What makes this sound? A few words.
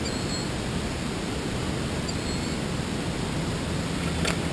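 bird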